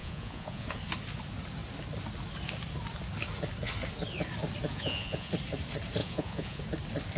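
Outdoor ambience: a steady high-pitched insect drone with scattered bird chirps. From about halfway through comes a rapid, even run of low pulses, about five a second.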